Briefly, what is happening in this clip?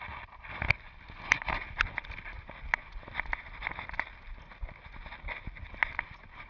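A loosely mounted GoPro rattling and knocking on a moving whippet's back, with fast, irregular knocks.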